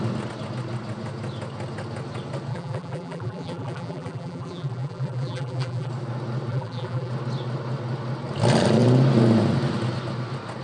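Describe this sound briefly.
1971 Dodge Charger's 360 cubic-inch V8 heard close at the exhaust.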